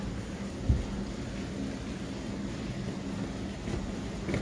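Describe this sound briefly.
Heavy rain falling steadily, heard from inside a house.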